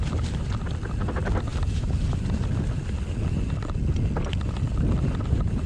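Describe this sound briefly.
Mountain bike being ridden along a dirt trail: a steady rush of wind on the microphone over the rolling tyres, with scattered clicks and rattles as the bike goes over bumps.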